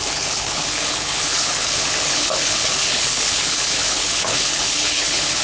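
Sliced onions and chopped tomato sizzling steadily in oil in a nonstick wok as a wooden spatula stirs them, with two short knocks of the spatula against the pan a couple of seconds apart.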